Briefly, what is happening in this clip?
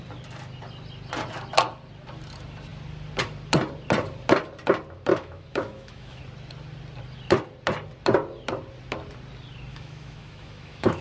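Repeated sharp metal knocks in quick groups of three to six, about twenty in all, as a socket wrench on a rusted nut of an air compressor's flywheel hub is struck to shock the nut loose. A steady low hum runs underneath.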